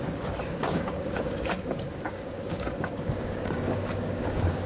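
Yacht under way: a steady drone over a wash of water and air noise, with a few sharp knocks, the loudest about half a second in.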